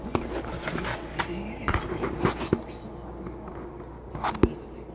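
Handling noise from a handheld camera being swung around: a run of scattered clicks and knocks in the first three seconds, then one sharp knock near the end, over a steady low hum.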